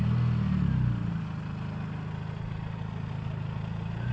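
Supercharged Mini Cooper S four-cylinder engine running at low speed as the car rolls slowly into a parking space: a little louder for the first second, then settling to a steady near-idle, with a short blip of throttle near the end.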